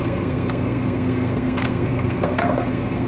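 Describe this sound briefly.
Steady low machine hum.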